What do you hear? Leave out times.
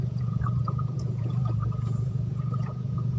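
Steady low hum of a boat engine running, with a few faint ticks over it.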